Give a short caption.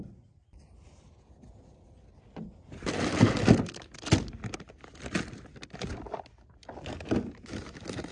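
Handling sounds from setting up a single-burner camp stove: the metal stove head clinking and scraping as it is fitted onto a Coleman propane canister on a plastic truck-bed liner, with plastic bags rustling.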